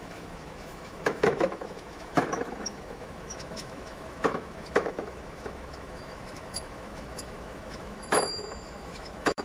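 Steel nuts clicking and clinking as they are turned off the studs of a truck hub's axle-shaft flange by hand and dropped into a plastic tray: about half a dozen scattered taps, one near the end ringing briefly. The nuts are coming off so that a broken drive-axle shaft can be pulled.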